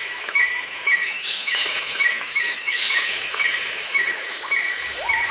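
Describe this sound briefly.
Rainforest ambience: birds calling over a steady high insect buzz.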